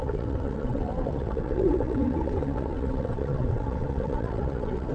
canal, Ginkakuji gardens, Kyoto - water flux
gardens sonority, water flow, drop here and there, people